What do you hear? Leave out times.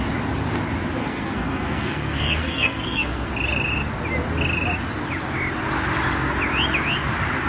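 Birds chirping: scattered short calls and quick up-and-down notes, over a steady low rumble.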